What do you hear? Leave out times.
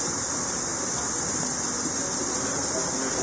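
Speckled bush cricket stridulating: a rapid, even train of high-pitched ticks that breaks off briefly a few times.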